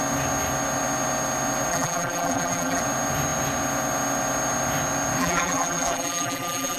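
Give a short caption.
Haas OM-2A CNC vertical mill running under power: a steady machine hum with several steady tones, including a high whine, from its high-speed spindle and drives.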